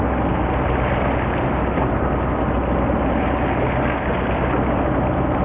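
Fishing boat's engine running steadily at low revs, a low hum under the wash of sea water along the hull.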